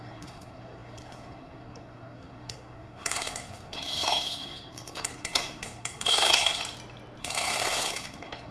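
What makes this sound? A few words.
chain hoist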